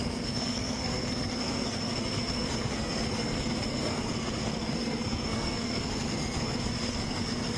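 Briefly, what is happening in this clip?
Multirotor drone's electric motors and propellers heard from its onboard camera: a steady buzzing hum with a thin high whine, over wind rush.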